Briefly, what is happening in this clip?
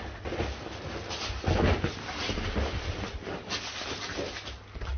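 A puppy's paws and claws pattering and clicking on a vinyl floor as it plays with a plush toy, with scattered knocks and a few louder thumps.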